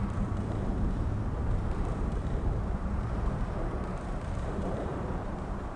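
Steady low rumble of road traffic on a concrete viaduct, heard from beneath the deck, with no distinct passing vehicles standing out.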